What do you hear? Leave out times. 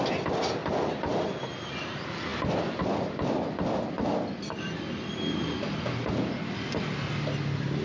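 Cleaver chopping cooked meat on a thick round wooden chopping block: repeated sharp knocks, quick runs of strikes.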